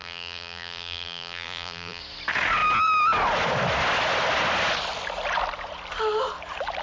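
Insects chirping, then about two and a half seconds in a sudden loud splash as a person plunges into a muddy water-filled pit, with a short high cry at the start. The splashing dies away about two seconds later.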